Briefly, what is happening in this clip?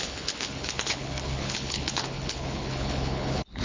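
Small ground fountain fireworks spraying sparks.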